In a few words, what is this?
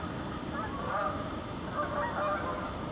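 goose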